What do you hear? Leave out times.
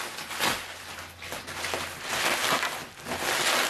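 Plastic bubble wrap crinkling and rustling as it is unrolled and pulled apart by hand.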